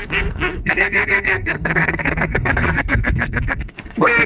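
Duck calling with loud, close quacks, then a fast chattering run of short calls from about a second in to nearly four seconds, then more quacks near the end, meant to pull an approaching flock of ducks into the decoys.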